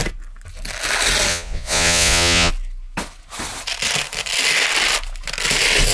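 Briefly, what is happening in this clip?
Hook-and-loop (Velcro) strips being peeled apart, one after another.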